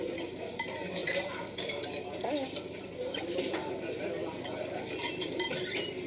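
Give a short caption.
Cutlery clinking and scraping against plates and bowls in scattered sharp clicks.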